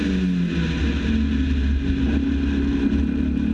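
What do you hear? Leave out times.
Lotus 7 replica's engine heard from the open cockpit at racing speed, the revs climbing and falling back again and again through gear changes and corners.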